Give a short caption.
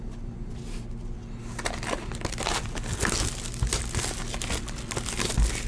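A sealed trading-card hobby box being torn open, its wrapping and cardboard crackling and crinkling in irregular bursts, with the foil packs inside rustling.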